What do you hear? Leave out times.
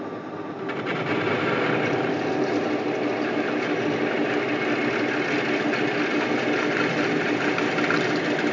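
Monarch engine lathe taking a heavy 0.300-inch facing cut in steel with a carbide insert, just under 300 RPM. The spindle runs steadily.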